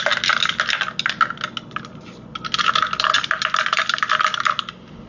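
A straw clinking rapidly against the inside of a glass mason-jar mug as a latte is stirred, in two spells with a short pause about one and a half seconds in, stopping about four and a half seconds in.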